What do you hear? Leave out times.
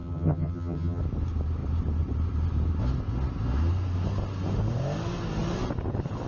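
Side-by-side UTV engine running at a steady low speed.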